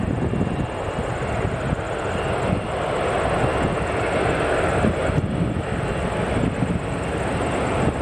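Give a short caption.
Twin GE CF34 turbofans of an Embraer E190 at takeoff power as the jet climbs out after departure, a steady deep jet rumble.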